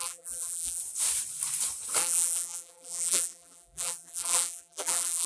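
Plastic snack wrappers crinkling as packets are handled and sorted, in several short rustling bursts.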